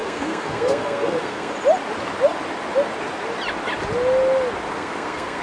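An animal's whining calls: several drawn-out notes that rise and then fall, with a few short upward yelps between them.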